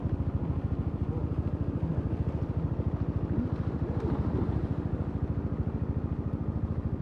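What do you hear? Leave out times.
A water pump's engine running steadily with an unchanging low hum, while its discharge pours into the pond in a steady splash.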